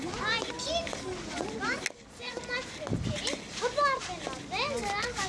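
High-pitched children's voices calling and chattering, with scattered sharp clicks and one loud click about one and a half seconds in.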